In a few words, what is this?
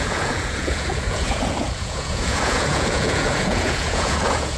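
surf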